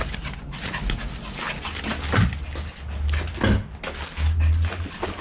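A small poodle-type dog close to the microphone, with flip-flop footsteps on pavement; two sharp slaps, about two and a half and three and a half seconds in, are the loudest sounds.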